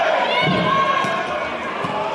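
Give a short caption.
Volleyball rally in a sports hall.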